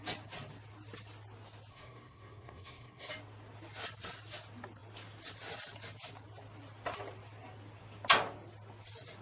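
Stacked white refractory blocks of a microwave kiln being handled and shifted with oven mitts: scattered scrapes and soft knocks, with one sharp knock a little after seven and a half seconds in. A faint steady low hum runs underneath.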